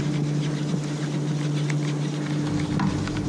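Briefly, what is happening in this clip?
A few sharp clicks and a brief whirring hiss from a baitcasting reel being cast and reeled.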